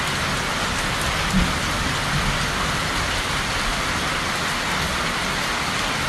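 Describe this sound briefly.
Heavy rain falling steadily on trees and a roof, with low rumbles of thunder now and then.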